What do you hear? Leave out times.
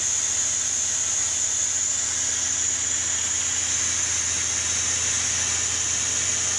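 Mazak CNC lathe turning a ball-screw thread: a steady high-pitched cutting hiss over the hum of the running machine.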